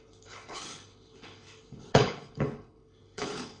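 Kitchen handling noises: a sharp clatter about two seconds in and a smaller knock just after, then a brief rustle near the end, as a metal plate is set down on a wooden cutting board.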